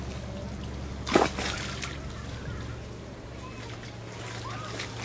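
Water splashing and trickling, with one loud slap about one and a half seconds in, over a steady low hum.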